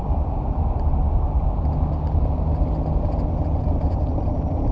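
Steady wind rushing over the microphone together with a low rumble from an electric unicycle rolling across paving stones.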